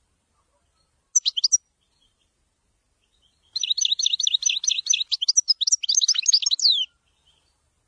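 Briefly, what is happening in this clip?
European goldfinch singing.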